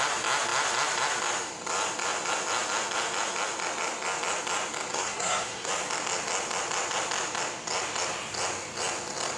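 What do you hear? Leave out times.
Chainsaw running and cutting into mango wood, its engine rising and falling in pitch.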